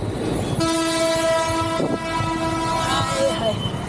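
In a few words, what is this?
vehicle horn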